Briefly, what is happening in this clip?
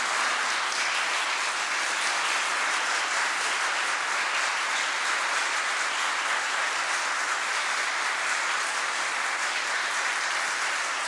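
A church congregation applauding steadily: many hands clapping together.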